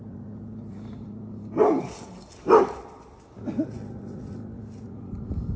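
Beauceron barking at white-sheeted 'ghost' figures: three sharp barks about a second apart, the last one weaker.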